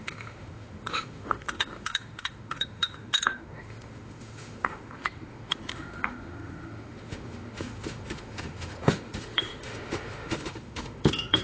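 Ceramic plates and a glass bowl clinking, with short scrapes and knocks, as curry pastes and spices are handled, and a stone pestle knocking in a stone mortar. The clinks come in bunches, densest near the end.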